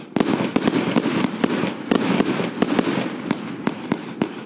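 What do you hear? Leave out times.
Hallmark Vanquish firework firing a rapid stream of shots that burst into crackling stars.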